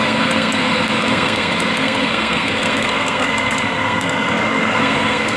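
Small axial blower fan on a pellet burner running steadily, an even whir with a faint whine, its speed set by a rotary speed controller.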